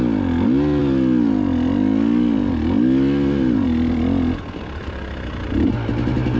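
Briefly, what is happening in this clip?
KTM 300 XC-W TPI two-stroke dirt bike engine revving up and down over and over as it is worked along a rocky trail.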